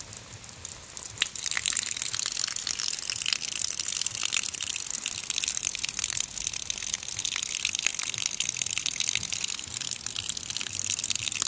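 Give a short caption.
Young hedgehog eating a snail.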